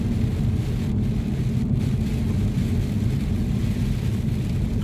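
Steady low rumble of a car driving on a wet road, heard from inside the cabin, with tyre noise and rain on the windscreen.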